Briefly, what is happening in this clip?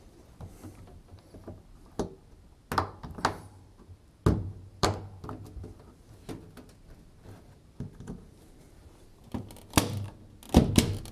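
Scattered clicks and light knocks as a spring-wire retaining band is worked around a washing machine's rubber door seal, metal against rubber and the front panel.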